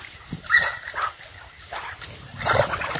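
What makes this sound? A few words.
dog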